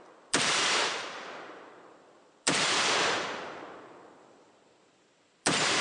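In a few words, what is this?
rifle gunshot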